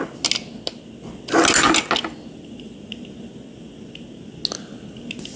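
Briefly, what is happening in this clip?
Handling of a small plastic toy voice-recorder case: plastic clicks and rubbing.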